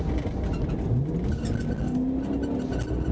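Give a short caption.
A police car's siren sounds over steady engine and road noise in a high-speed pursuit.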